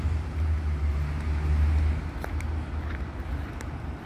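Low rumble of road traffic, strongest about two seconds in and then fading.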